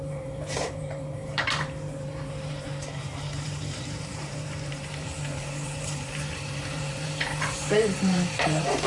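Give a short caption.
Meat, onions and seasoning sizzling quietly in a pot on the heat.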